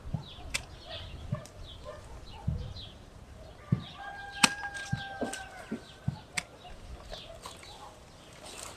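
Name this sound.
pruning shears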